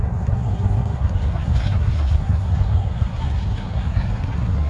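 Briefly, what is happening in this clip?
Water splashing as a hooked fish thrashes at the surface while it is reeled in toward the bank.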